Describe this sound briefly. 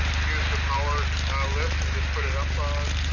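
Dry prairie grass burning with faint crackling, under a heavy steady rumble of wind on the microphone. A voice talks on and off throughout.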